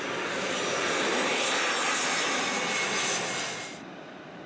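Airbus A321 jet airliner on final approach, coming in low: a loud engine rush with a high whine. It cuts off abruptly near the end, leaving a fainter, more distant jet sound.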